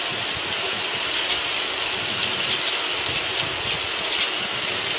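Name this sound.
bulbul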